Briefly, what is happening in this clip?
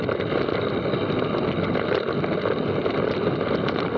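Steady rushing of wind over the microphone and mountain-bike tyres rolling over a dirt trail on a descent, with scattered clicks and rattles from the bike.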